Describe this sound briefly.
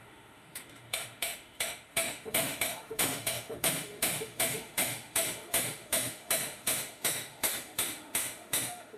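Steel hand tools clinking and knocking against a cast-iron sewing machine head.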